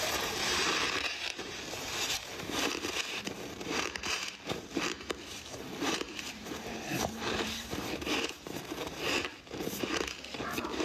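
Freezer frost crunching loudly as it is bitten and chewed, with dense crackling and many short sharp crunches, and a metal spoon scraping through the frost in the bowl.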